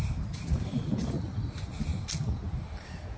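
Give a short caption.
Uneven low rumble of wind on a phone microphone outdoors, with a few faint footstep sounds on gravel.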